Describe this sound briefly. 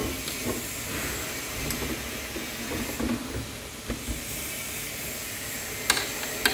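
Hands working on a moped engine at a workbench.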